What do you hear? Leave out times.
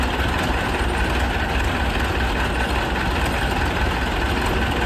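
Hindustan tractor engine idling steadily, a low even rumble that holds without change.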